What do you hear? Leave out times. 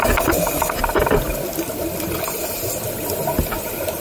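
Underwater ambience picked up through a camera housing.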